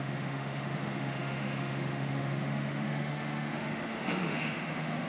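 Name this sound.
amphibious vehicle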